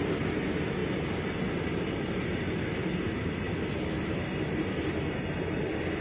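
Freight train of open box wagons rolling past on the track: a steady, unbroken low rumble of wheels and wagons.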